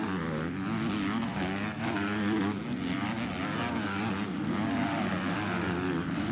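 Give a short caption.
Several MX2-class motocross bikes racing, their engines revving up and down and overlapping one another.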